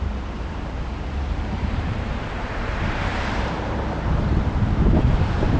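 Wind buffeting a hood-mounted action camera's microphone while a car drives along a street, over the low rumble of engine and tyres. The rush swells about halfway through and the low rumble grows louder and rougher near the end.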